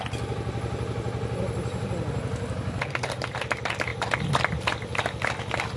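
A steady low engine drone runs throughout, like a generator or idling motor. From about halfway, a small group claps for award recipients.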